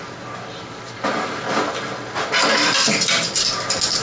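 Wire coat hangers rattling and clinking against each other and a closet rail as they are pulled off. It starts softly about a second in and turns into a busy metallic clatter from about halfway.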